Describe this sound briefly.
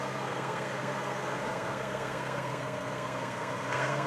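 Farm tractor engine running steadily as it pulls a round baler.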